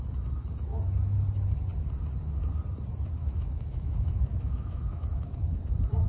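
Night insects keep up a steady, high-pitched chorus without a break, with a low rumble underneath.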